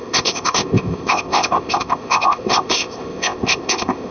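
Pen writing on paper: a quick run of short, faint scratching strokes that stops near the end.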